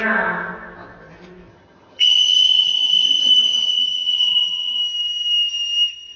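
Boatswain's call (bosun's pipe) blown into a public-address microphone: one steady, shrill held note lasting about four seconds, beginning about two seconds in.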